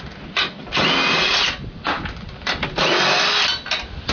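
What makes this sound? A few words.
impact driver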